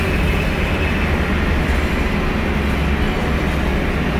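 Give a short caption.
Scania L113CRL city bus running, its 11-litre six-cylinder diesel giving a steady low drone under a constant noisy hiss.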